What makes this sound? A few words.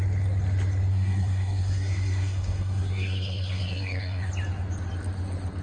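hum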